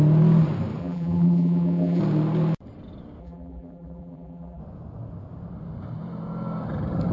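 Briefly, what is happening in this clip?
Two rally cars passing at speed on a gravel stage, one after the other, each swelling loud as it goes by, its engine revving hard with the pitch climbing and dropping through gear changes.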